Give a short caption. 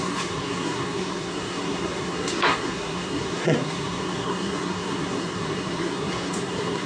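Steady mechanical hum, like a fan or appliance motor.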